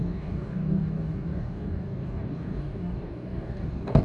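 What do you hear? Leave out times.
The Mitsubishi Xpander's front door latch releasing as the door is pulled open.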